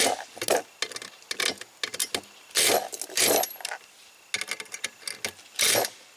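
Cordless impact driver giving the final tightening to small screws in an aluminium solar-panel mounting bracket, in about six short trigger bursts of under half a second each, with small clicks of handling between them.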